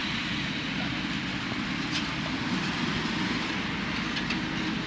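Steady low roar with a hiss from a street food stall's gas-fired flat griddle, with road traffic running behind it. A few faint clicks of steel utensils.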